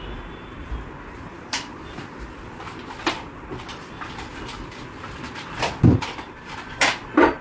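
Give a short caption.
Irregular clicks and knocks of things being handled, a dozen or so scattered through.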